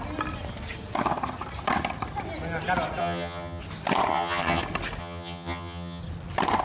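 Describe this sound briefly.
Frontenis rally: the hard rubber ball cracking off rackets.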